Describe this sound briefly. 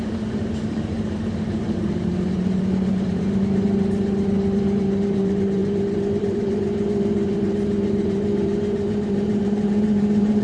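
Scania DC9-16-230 five-cylinder diesel engine of a Scania K230UB bus, with its ZF 6HP504C automatic gearbox in Drive, heard on board while under way.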